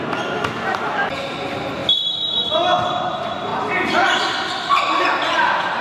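A basketball bouncing on the hard floor of an indoor court, with players' voices calling and echoing in the hall.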